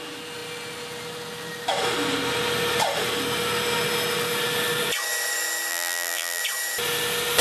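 Bandsaw running and cutting through a maple board: a steady motor hum under the noise of the blade in the wood. The level and tone shift abruptly about one and a half seconds in and again near the end.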